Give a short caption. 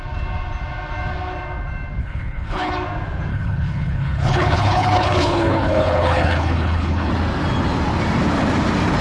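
Level-crossing warning bell ringing steadily as a VIA Rail passenger train led by an F40PH-2 diesel locomotive approaches. The horn sounds a long blast, a short one and a final long one whose pitch drops as the locomotive passes. The train's passing rumble and wheel noise follow and grow loud.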